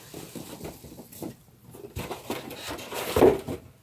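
Rustling and small ticking handling noises as packaging and a large softcover book are moved about, with one louder knock about three and a half seconds in.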